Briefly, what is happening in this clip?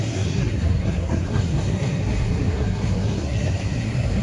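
Double-stack intermodal container train rolling past at close range: a steady, loud rumble of steel wheels on rail. A few brief high-pitched wheel squeals cut in.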